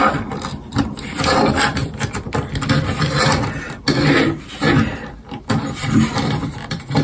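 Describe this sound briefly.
Plastic Transformers Kingdom Tigatron toy figure being handled and moved about on a wooden desk: rubbing and scraping of plastic under the fingers and on the wood, with scattered clicks and taps of its parts.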